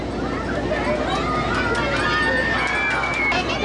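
Several raised voices calling out over steady crowd chatter, as spectators and officials shout around a sumo bout in progress.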